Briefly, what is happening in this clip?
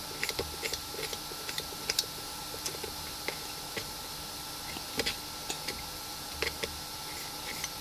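Knife cutting pork back fat into cubes on a plastic cutting board: irregular sharp taps of the blade striking the board, over a steady background hum.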